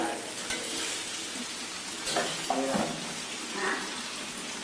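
Vegetables, mushrooms and meat sizzling as they are stir-fried in a hot wok, a steady hiss. A few short, louder sounds break in over it, just after the start and again near three seconds in.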